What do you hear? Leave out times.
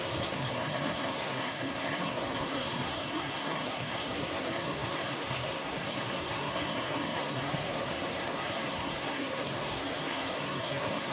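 Top-loading washing machine filling with water: a steady rush of water running into the tub, heard through the closed lid.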